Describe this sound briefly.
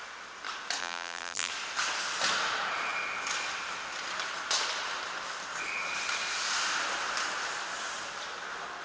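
Ice hockey play on an indoor rink: skates scraping across the ice, with several sharp cracks of sticks hitting the puck and pucks striking the boards, echoing in a large arena.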